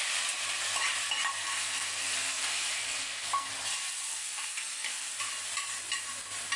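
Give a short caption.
Hot oil and fried onions of a baghar (tempering) poured from a frying pan into a pot of haleem, sizzling steadily throughout. A metal ladle clinks against the pan a few times.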